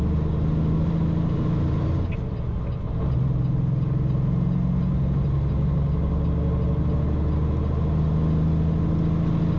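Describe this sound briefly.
Semi truck's diesel engine droning steadily, heard from inside the cab while driving. The drone dips briefly and steps in pitch a few times, as at gear changes.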